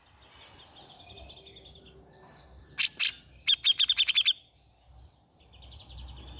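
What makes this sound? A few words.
bulbul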